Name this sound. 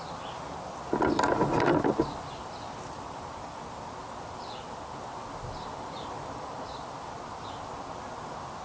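trolley jack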